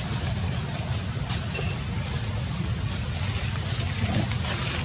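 Forest ambience: a steady low rumble under a faint high hiss, with brief high chirps about once a second.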